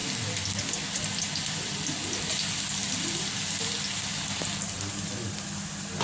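Ginger strips frying in vegetable oil in a cast iron pot: a steady sizzle with scattered small crackling pops.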